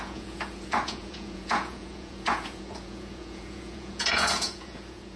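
A knife striking a wooden cutting board four times, short sharp knocks under a second apart, followed by a louder clatter about four seconds in.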